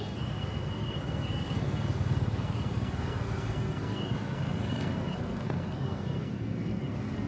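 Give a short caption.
A motor running steadily with a low hum.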